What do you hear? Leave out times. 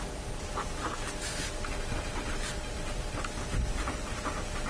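Pen writing on paper: faint, short scratchy strokes as handwritten words are formed.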